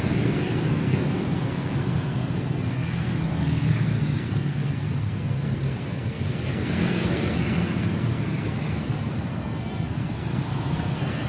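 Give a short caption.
Motorcycle engine running steadily while riding along a street, with a steady rushing noise over it.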